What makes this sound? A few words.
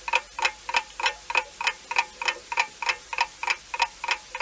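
clock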